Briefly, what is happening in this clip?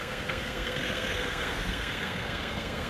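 A vehicle engine idling with a steady low rumble.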